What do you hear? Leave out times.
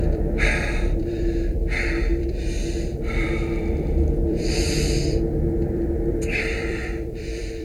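A person breathing quietly and raggedly: about a dozen short, uneven breaths at irregular intervals, over a faint steady low hum.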